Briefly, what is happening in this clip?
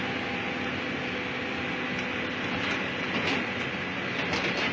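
Excavator-mounted rotary drum cutter grinding into rock: a loud, steady, rattling grind over a low machine hum.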